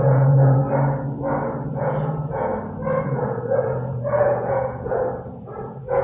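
Dog panting close up, about three breaths a second, over a low steady hum.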